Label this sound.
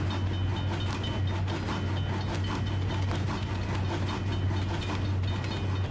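crossing bell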